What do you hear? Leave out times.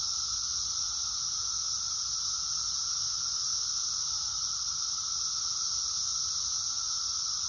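Chorus of 17-year periodical cicadas: a loud, continuous high buzzing drone with a lower steady tone beneath it, swelling and easing only slightly.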